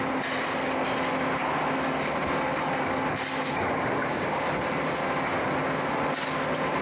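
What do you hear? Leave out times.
Rotary-drum garbage truck's compactor running, a steady mechanical drone, with frequent cracking and crunching as bagged rubbish is drawn into the drum and crushed.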